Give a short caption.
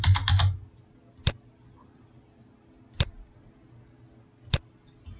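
Typing on a computer keyboard.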